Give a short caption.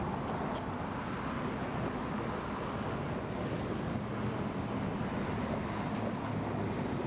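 Steady city road traffic noise, a continuous rumble of passing vehicles with a few faint ticks.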